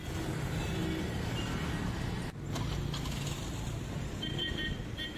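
Road traffic: vehicle engines running past in a steady low rumble, with a few short high beeps about four and a half seconds in.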